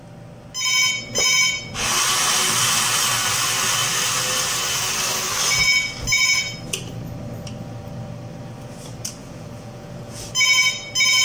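A phone ringtone rings in double pulses about every five seconds, three times. Between the first two rings a cordless Black & Decker screwdriver runs for about four seconds, driving a screw into the monitor's plastic case.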